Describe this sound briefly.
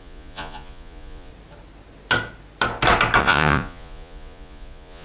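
Hard plastic parts of an electric citrus juicer clicking and knocking as it is taken apart, its reamer cone lifted off the juice container. A few scattered clicks come first.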